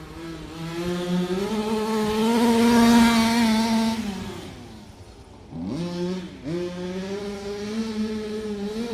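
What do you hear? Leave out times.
Two-stroke 30.5cc OBR modified gas engine of a Losi 5ive-T 1/5-scale RC truck, its pitch rising and falling again and again as the throttle is worked.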